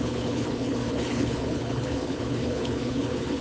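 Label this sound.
frying meat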